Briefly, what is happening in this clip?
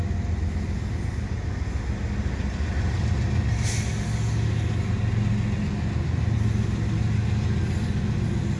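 Canadian Pacific GE diesel-electric freight locomotives passing slowly as the train pulls out, their engines running with a steady low rumble.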